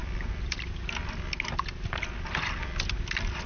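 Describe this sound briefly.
Fishing hand line being hauled in hand over hand from a small boat: irregular short scrapes, taps and drips of water as the wet line comes over the side.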